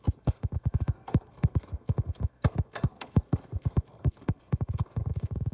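A spatula stirring and chopping ground meat as it browns in a skillet, knocking against the pan in a rapid, irregular run of loud knocks, several a second.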